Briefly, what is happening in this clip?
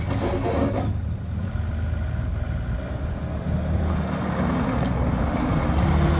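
Case TR270 compact track loader's 74 hp Tier 4 diesel engine running under load as the loader arms and bucket are worked, with several sharp metallic clanks.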